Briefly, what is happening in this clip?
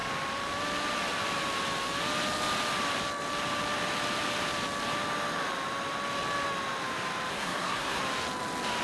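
Hymax 2700kv brushless inrunner motor spinning a 6x4 APC propeller, a steady whine heard from the plane's onboard camera, with wind rushing over the airframe.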